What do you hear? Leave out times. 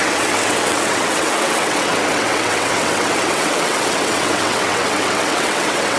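Heavy farm machinery running steadily during corn silage harvest.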